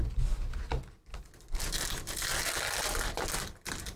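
A foil trading-card pack (2022 Topps Chrome Sapphire) being torn open and crinkled by hand, with a crackly tearing sound that builds a little under two seconds in and lasts about two seconds.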